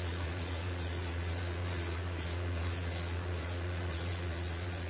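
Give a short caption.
Aerosol spray can of Rust-Oleum Peel Coat hissing as the final coat is sprayed, in repeated passes.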